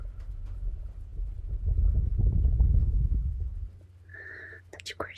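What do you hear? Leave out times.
Close-miked ASMR whispering and mouth sounds.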